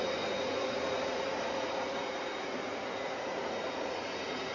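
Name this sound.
carpet cleaner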